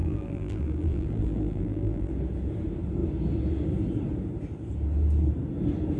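A passenger train running, heard from inside the carriage: a steady low rumble, swelling louder for a moment about five seconds in.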